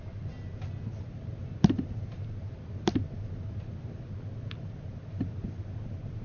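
A handful of sharp single computer clicks, a second or more apart, over a low steady hum.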